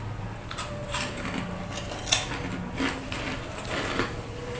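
Close-up chewing of crunchy pork cracklings (chicharon): a run of irregular crisp crunches and crackles, the sharpest about two and a half seconds in.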